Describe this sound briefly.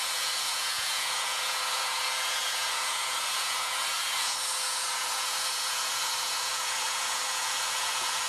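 Blow dryer running steadily on its cool setting: a continuous airy hiss with a faint steady hum under it.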